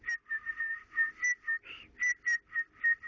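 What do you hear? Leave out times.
A man whistling through pursed lips: a fast, choppy run of short notes, mostly around the same pitch.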